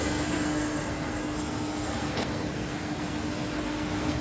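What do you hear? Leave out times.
Carrier chiller running, its compressors giving a steady mechanical hum with a constant tone held over it.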